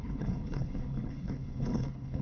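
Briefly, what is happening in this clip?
A cyclocross bike ridden fast over rough grass, heard from an onboard camera: a steady low rumble of tyre and frame vibration mixed with wind buffeting the microphone.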